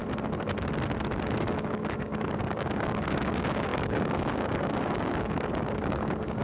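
Small boat's outboard motor running steadily under way, a constant low hum, with wind buffeting the microphone.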